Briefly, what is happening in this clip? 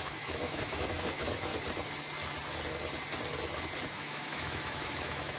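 Electric hand mixer running steadily, its twin beaters whipping eggs and sugar to a foam in a plastic bowl, with a steady high whine over the motor noise.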